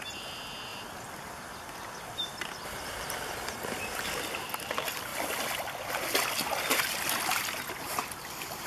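Pond water sloshing and lapping around a swimming dog carrying a ball in its mouth, growing into splashing and dripping as the dog wades into the rocky shallows, louder from about five and a half seconds in.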